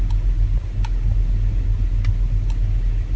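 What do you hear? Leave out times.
Room tone: a low steady hum with about five faint, sharp clicks scattered through.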